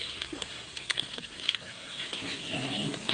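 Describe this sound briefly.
Small birds chirping over and over in short repeated phrases, with the crinkle and rustle of banana leaves being handled and tied around it.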